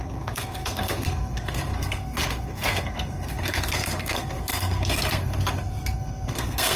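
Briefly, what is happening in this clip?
Irregular clicks and short crinkling rustles of a plastic bag of shredded mozzarella being handled.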